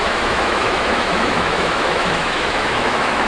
goebelsmühle, bridge, schlinder
Under a train bridge at the river Schlinder. The sound of the peaceful floating water. In the distance the sound of a lorry passing by.
Goebelsmühle, Brücke, Schlinder
Unter einer Zugbrücke am Fluss Schlinder. Das Geräusch des ruhig fließenden Wassers. In der Ferne fährt ein Lastwagen vorbei.
Goebelsmühle, pont, Schlinder
Sous un pont ferroviaire aux bords du fleuve Schlinder. Le bruit de l’eau qui s’écoule paisiblement. Dans le lointain, on entend un camion pass
Project - Klangraum Our - topographic field recordings, sound objects and social ambiences
8 August 2011, 19:24